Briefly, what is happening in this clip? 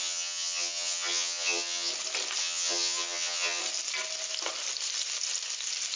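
Shallots, garlic and curry leaves frying in hot oil in a stainless steel pot, a steady sizzle, with a spatula stirring and scraping against the pot now and then.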